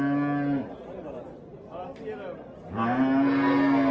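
Cattle mooing: two long, steady moos, the first ending about a second in and the second starting about three seconds in.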